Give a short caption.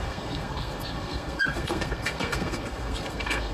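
A few sharp knocks and clicks from a wooden board being shifted and set on folding workbenches.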